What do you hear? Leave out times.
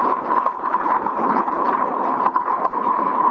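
Rally car's engine running hard at high revs, heard from inside the cabin, with gravel pinging and rattling against the underbody.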